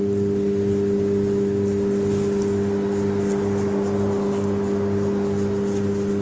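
A steady low hum of several held tones, with a fainter pulsing underneath about twice a second.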